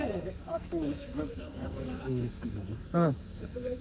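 Steady, high-pitched chirring of insects, with faint voices talking in the background and a man saying "oh" near the end.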